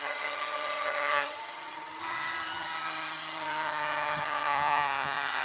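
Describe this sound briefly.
Vevor 12.5-inch benchtop thickness planer running, a faint motor whine that slowly drops in pitch.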